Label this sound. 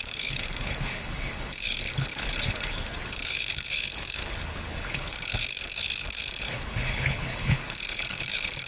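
fishing reel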